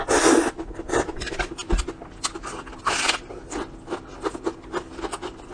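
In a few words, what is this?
eating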